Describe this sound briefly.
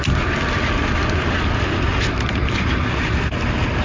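Baitcasting reel after a cast.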